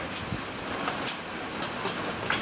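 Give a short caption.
Heavy rain pouring down in gusty wind: a steady hiss with frequent sharp taps of drops striking nearby surfaces.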